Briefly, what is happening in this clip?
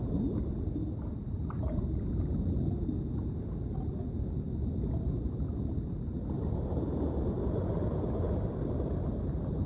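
Deep underwater ambience: a steady low rumble with bubbling and gurgling over it, and a faint high steady whine.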